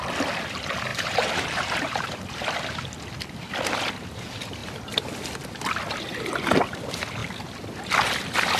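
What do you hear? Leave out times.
Shallow muddy water splashing and sloshing irregularly as someone wades through it and gropes by hand among dense water plants.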